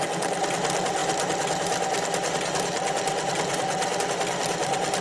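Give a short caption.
Vintage sewing machine running steadily at speed, its needle rapidly sewing a zigzag over a scallop stitch line.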